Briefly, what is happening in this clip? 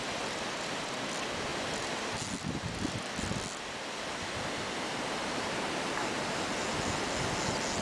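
Fast-flowing river water rushing steadily, with gusts of wind buffeting the microphone now and then.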